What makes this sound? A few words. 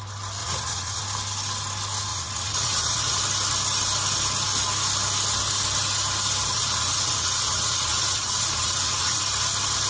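stand mixer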